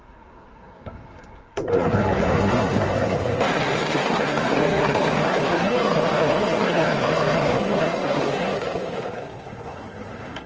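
Bench drill press motor starting abruptly about one and a half seconds in and running steadily with a low hum as a flat spade bit bores into a wooden batten, then fading away near the end.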